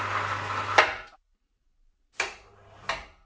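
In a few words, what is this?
electric winch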